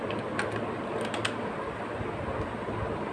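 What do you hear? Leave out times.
AA batteries clicking and knocking as they are pushed into a toy's plastic battery compartment. There are scattered sharp clicks.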